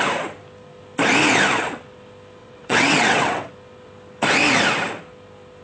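Small electric food chopper with its motor on top of a plastic bowl, run in five short pulses about every second and a half. Each press the motor whirs up in pitch and winds back down as it is let go.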